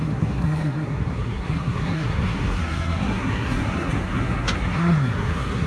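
Steady road traffic noise with a low engine hum, and a brief click near the end.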